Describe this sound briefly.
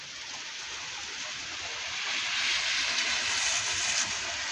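Hail falling in a steady hiss of pellets with scattered faint ticks.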